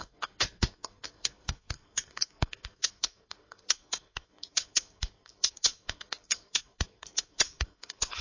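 Plastic Lego minifigure tapped step by step on a hard tiled floor, making a rapid, uneven run of sharp clicks, about six a second, as it is walked along.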